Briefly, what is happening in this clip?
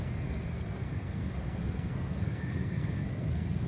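Steady rumble of dense road traffic: many motorbike and scooter engines together with some cars.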